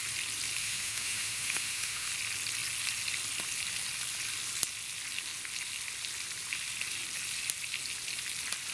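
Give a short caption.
Whole trout sizzling in hot oil in a steel pan over a wood campfire: a steady frying hiss with an occasional sharp pop.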